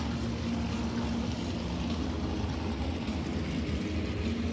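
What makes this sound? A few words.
race car engine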